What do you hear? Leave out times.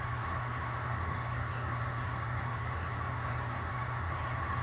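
Steady machine hum with a constant high-pitched whine over it.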